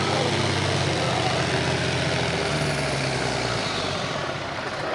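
John Deere farm stock tractor's diesel engine at full throttle, pulling a weight-transfer sled and blowing black smoke. The engine note shifts about three seconds in, and the sound eases off near the end as the pull slows.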